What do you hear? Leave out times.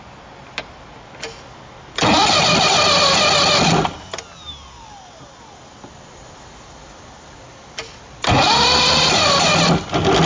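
1976 Mercury inline-six two-stroke outboard being started.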